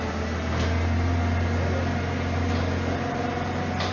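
Hyster 194A forklift's six-cylinder gas engine running steadily, a low even hum with no revving.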